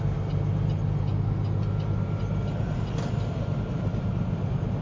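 Peterbilt 389's Caterpillar 6NZ straight-six diesel heard from inside the cab: a steady low drone while the truck drives along, with faint regular ticking above it.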